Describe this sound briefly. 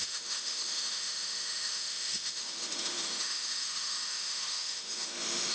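4-inch angle grinder with a diamond blade cutting up into a granite countertop slab from underneath. The motor runs steadily with a constant whine under the cutting noise.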